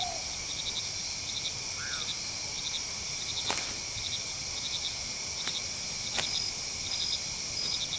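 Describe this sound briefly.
Night-time woodland ambience: crickets and other insects chirping in a steady, evenly pulsing chorus, with a few short arching calls from another animal.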